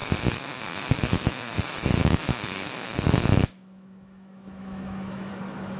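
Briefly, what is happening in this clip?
Electric arc welding on a steel bracket.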